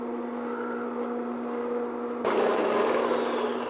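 Electric stand mixer beating thick cream cheese frosting with a flat beater in a glass bowl: a steady motor hum that turns suddenly louder and rougher about two and a half seconds in, as the speed goes up to medium-high, then starts to wind down at the end.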